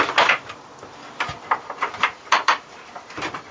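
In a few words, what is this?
door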